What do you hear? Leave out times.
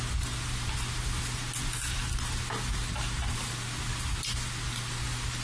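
Scattered soft clicks and smacks of someone eating roast chicken with her fingers, chewing and pulling the meat apart, over a steady low hum.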